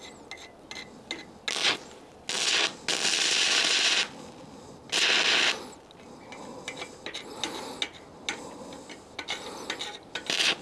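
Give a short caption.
Stick-welding arc from a 2.6 mm electrode on 3 mm steel, fed by three 12 V car batteries in series (36 V).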